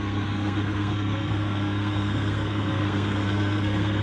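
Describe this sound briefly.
Ford TW-30 tractor's turbocharged six-cylinder diesel running steadily under load while pulling a New Holland 4860S square baler.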